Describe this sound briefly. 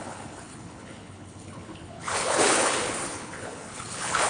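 Pool water splashing under a swimmer's strokes.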